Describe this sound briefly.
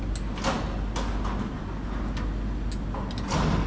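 Scattered clicks and knocks of hand work on a semi-trailer's brake wiring and fittings.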